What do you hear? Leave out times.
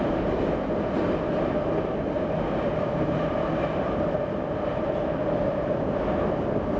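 Moscow metro 81-717.5 car heard from inside while running at speed between stations: a loud, steady rolling and running noise with a constant droning tone that drifts slightly lower in pitch, and faint clicks from the wheels over the rails.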